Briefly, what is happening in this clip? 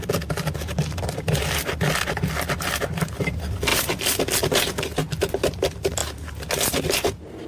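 Hands working slime.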